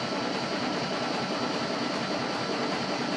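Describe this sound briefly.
An old stationary engine and the antique generator it turns by a flat belt, running steadily: a fast, even mechanical beat under a steady high whine.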